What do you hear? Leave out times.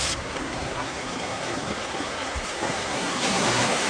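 Sea surf: a steady rushing wash of waves.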